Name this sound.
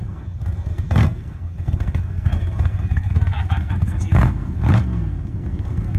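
race car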